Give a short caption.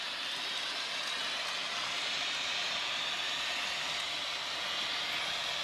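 Märklin model trains running on the layout's track.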